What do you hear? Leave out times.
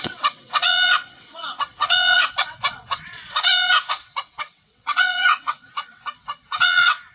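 A chicken calling over and over.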